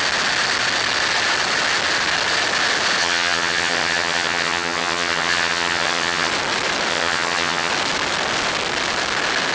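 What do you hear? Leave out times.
Microlight aircraft's engine and propeller running steadily in cruise, under heavy wind rush on the open-air microphone.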